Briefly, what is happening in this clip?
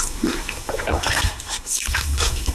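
Close-miked biting and chewing of crispy fried chicken: a steady run of sharp crunches as the fried coating breaks, with chewing between the bites.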